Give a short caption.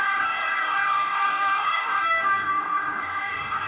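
Several emergency-vehicle sirens of a passing ambulance convoy sounding together in a steady, overlapping wail.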